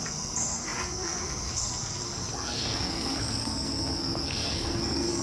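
Steady high-pitched insect chorus of crickets or katydids, with a second, higher insect call coming in short bursts about once a second in the first couple of seconds.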